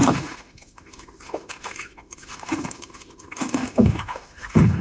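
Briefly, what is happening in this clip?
Water splashing and dripping as a wet net trap is hauled out of the sea into a small boat, with scattered knocks.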